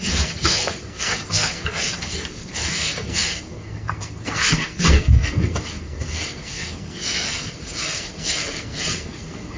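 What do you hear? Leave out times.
Paintbrush bristles stroking paint onto a cabinet panel.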